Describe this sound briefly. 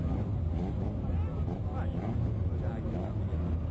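Several banger racing cars' engines running and revving together as they race round the track, a dense steady drone whose pitch rises and falls.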